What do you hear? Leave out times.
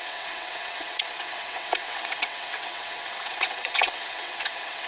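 Light handling sounds as a fabric bed cover is smoothed flat on a bed.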